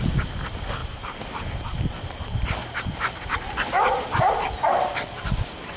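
A pointer dog gives several short, high, wavering whines about three and a half to four and a half seconds in, over soft rustling steps through tall grass.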